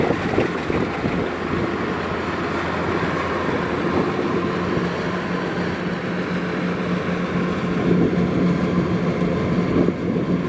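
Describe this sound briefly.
Kubota DC105X rice combine harvester running while it cuts a rice crop: a steady diesel engine drone mixed with the noise of the working machinery.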